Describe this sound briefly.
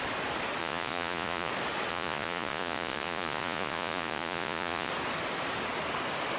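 Steady rush of falling water from the creek's waterfall cascades.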